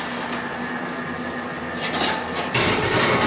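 Wall oven being opened and the dish of stuffed squash taken off the rack, with a few short clinks and scrapes of metal and dish near the end.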